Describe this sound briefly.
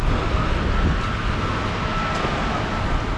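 Steady low rumble of wind on the microphone, with a few soft bumps.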